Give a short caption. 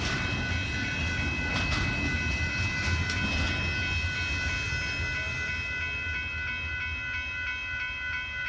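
Double-stack intermodal freight cars rolling past on steel wheels, a loud low rumble, with the grade crossing's warning bell ringing steadily throughout.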